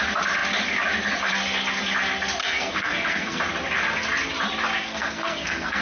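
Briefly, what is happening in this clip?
Tempura-battered chicken wings frying in a skillet of shallow hot oil: a steady crackling sizzle full of small pops.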